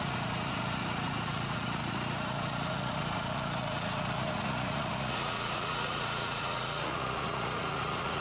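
BCS two-wheel walk-behind tractor with a rotary tiller running steadily as it tills a bed about an inch deep, mixing compost into the top of the soil. The engine note shifts slightly about five and a half seconds in.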